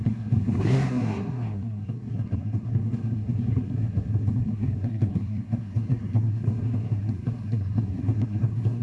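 Motorcycle engines running steadily at low revs, with one motorcycle passing close by about half a second in, its pitch falling as it goes.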